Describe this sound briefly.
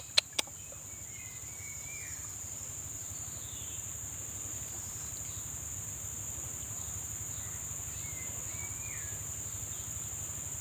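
Steady high-pitched drone of insects such as crickets.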